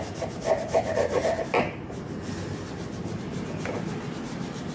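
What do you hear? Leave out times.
A purple crayon rubbed back and forth on a paper colouring-book page, shading in a drawing.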